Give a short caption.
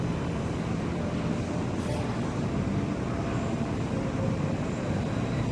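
Mitsubishi Crystal Mover rubber-tyred automated light-rail train running along its guideway, a steady low rumble.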